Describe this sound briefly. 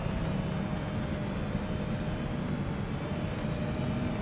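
Small quadcopter's propellers buzzing in flight, the pitch wavering up and down as the throttle changes, over a steady low rumble.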